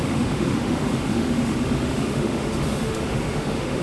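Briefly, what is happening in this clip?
Scania R truck's diesel engine idling steadily, a low even hum heard from inside the cab.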